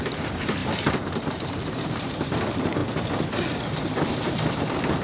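Monte Serrat funicular car running up its track, a steady rumble with a dense rattle of wheels and fittings.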